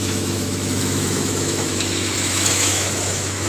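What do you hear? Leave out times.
Tractor's diesel engine driving a Narmada hydraulic thresher that is threshing chickpea plants, both running steadily with a constant hum and rattle.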